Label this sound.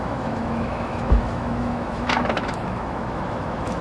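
ambience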